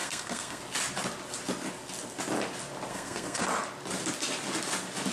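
Fingers picking and pulling at staples and packing tape on a cardboard shipping box: a run of small scratches and clicks, with one louder, longer scrape about three and a half seconds in.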